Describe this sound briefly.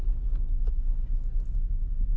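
Toyota Kijang Innova Reborn's 2GD-FTV 2.4-litre four-cylinder turbo diesel and road noise heard while driving: a steady low rumble with a few sharp knocks.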